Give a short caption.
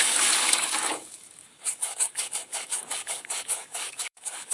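Rustling and handling of wire against a metal tray.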